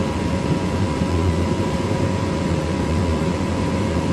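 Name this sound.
furnace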